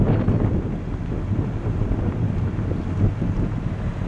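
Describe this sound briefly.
Wind buffeting the microphone from an open window of a moving car, over the car's road noise.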